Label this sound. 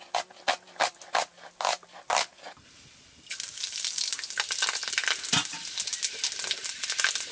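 frying pan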